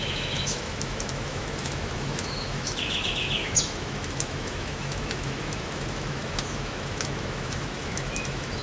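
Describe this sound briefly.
Outdoor ambience: a faint hiss.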